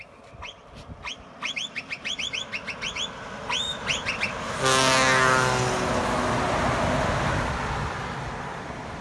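Small birds chirping repeatedly, then about halfway through a Volvo FH16 truck sounds one long, loud horn blast as it passes close by, followed by the steady rush of the passing truck and trailer.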